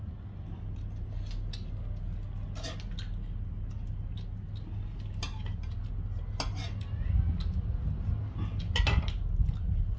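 Clinks, knocks and scrapes of a metal plate and dishes being handled as rice is dished out, irregular and scattered, with the loudest clatter near the end, over a steady low hum.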